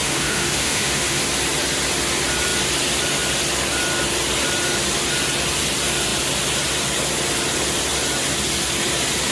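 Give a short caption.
Compact street sweeper running, its engine and hydraulics humming steadily while the rotating side brush scrubs the paving stones. A machine warning beeper sounds as a quick series of high pips that stops and starts several times.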